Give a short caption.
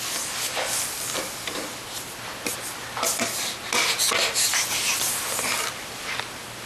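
A baby's hands slapping and rubbing on a wooden skateboard deck.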